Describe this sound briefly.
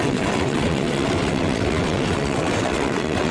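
Freight cars of a long CN mixed-freight train rolling past: a steady rumble of steel wheels on rail with clickety-clack over the rail joints.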